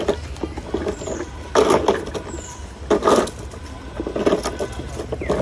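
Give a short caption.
Scattered scuffs and knocks at irregular intervals, with a few faint, high, short falling chirps and a low steady hum underneath.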